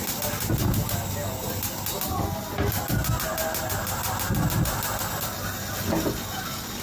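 Fish cooking in hot oil, crackling and spitting in rapid runs of sharp pops that thin out over the last couple of seconds, with a few dull low thumps in between.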